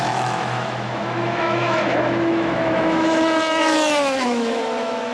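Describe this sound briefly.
Several endurance race cars pass in quick succession at full throttle, their engines loud and overlapping. Each engine note falls in pitch as a car goes by or shifts up.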